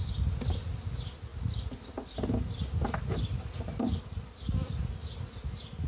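Honeybees buzzing steadily around the hives, with a few short wooden knocks as frames are set into a wooden swarm trap box, the sharpest about four seconds in.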